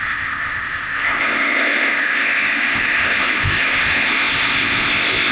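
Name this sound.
snowmobile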